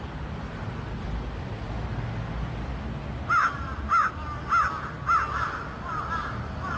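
Crows cawing: a run of harsh caws about one every half second beginning about halfway through, the first four loudest and the rest weaker and overlapping, over a low steady rumble.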